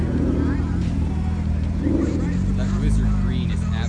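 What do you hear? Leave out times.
Sports car engines idling steadily as the cars creep past at walking pace.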